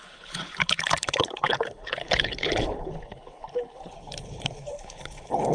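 Seawater splashing and sloshing around a handheld action camera at the surface, then the muffled gurgling rumble as the camera goes underwater about two and a half seconds in, swelling louder near the end.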